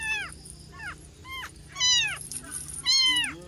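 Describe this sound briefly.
Newborn kitten, eyes still closed, crying over and over: about six loud, high mews, each sliding down in pitch. These are a hungry kitten's cries for food.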